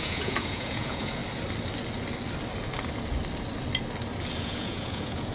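Food frying on a hot cooking surface, a loud sizzle that starts suddenly, eases after about a second and swells again near the end, over a steady low rumble with a few light clicks.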